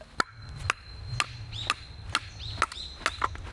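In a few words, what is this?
wood splitting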